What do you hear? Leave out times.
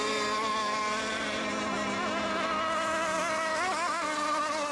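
Several radio-controlled racing boats running together on the water, their high-pitched motors mostly steady. Their pitches swing up and down now and then as the boats throttle through the turns.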